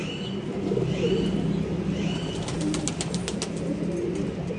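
Domestic pigeons cooing continuously in a loft, a low murmuring coo throughout. A few short high chirps come in the first two seconds, and a run of sharp clicks about three seconds in.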